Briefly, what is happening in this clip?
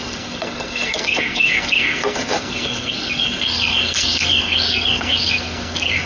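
A bird sings repeated runs of quick, high chirping notes. Scattered sharp clicks and knocks come from hands and a screwdriver working a flagpole's plastic pulley fitting and rope.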